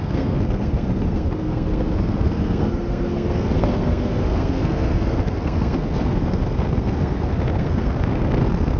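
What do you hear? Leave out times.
Gentry Cobra race car's engine at racing speed, heard from the open cockpit with heavy wind rush on the microphone.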